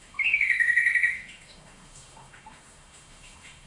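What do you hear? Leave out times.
Yellow-vented bulbul (trucukan) calling.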